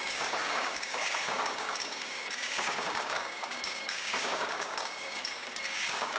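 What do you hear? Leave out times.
Automatic labeling machine for cylindrical glass jars running steadily, with glass jars clinking against one another on the conveyor and a thin steady whine over the machine noise.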